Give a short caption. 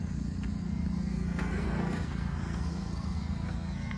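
A steady low mechanical hum, like an engine running, with a few light clicks and rattles from a bicycle being stopped and handled.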